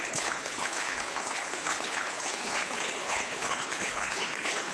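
Audience of students applauding, many hands clapping together.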